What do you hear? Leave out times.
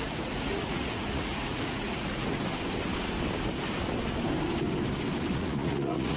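Muddy floodwater from a landslide rushing across a mountain road and pouring over its edge, a steady loud rushing torrent.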